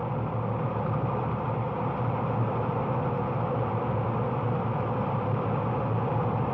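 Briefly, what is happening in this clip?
Steady drone of many engines from a column of mechanised artillery and military vehicles rolling past, heard through a dull, narrow-band 1939 broadcast recording.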